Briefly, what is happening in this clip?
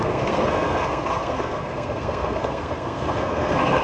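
Sea waves washing onto a beach.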